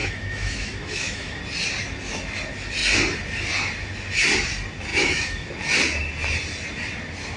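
Rhythmic scratchy scraping and rustling on a leaf-strewn path, about one stroke a second.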